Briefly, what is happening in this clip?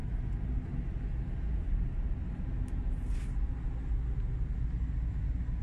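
Steady low rumble of a car driving at road speed, heard from inside the cabin: tyre, engine and wind noise.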